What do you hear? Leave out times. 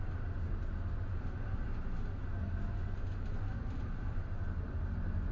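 Scania K320IB bus under way: its five-cylinder diesel engine running with a steady low drone over road noise.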